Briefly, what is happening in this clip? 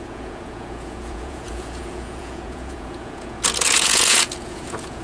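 A tarot deck being riffle-shuffled by hand.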